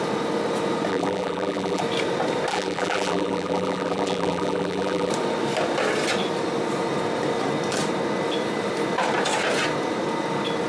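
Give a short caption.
Hands handling UPS batteries and their wiring: scattered sharp clicks and knocks.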